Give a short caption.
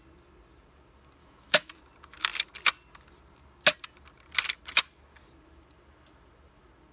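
Air pistol (airsoft/BB) firing repeatedly.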